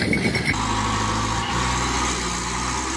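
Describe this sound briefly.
Forestry skidder's diesel engine running under load as it drags logs, its pitch and level shifting up and down.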